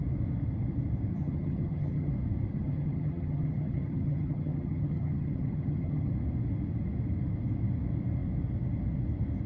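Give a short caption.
Steady cabin noise inside a Boeing 737-900ER: the rush of air and the drone of its CFM56-7B engines, with a few steady whining tones over a low rumble.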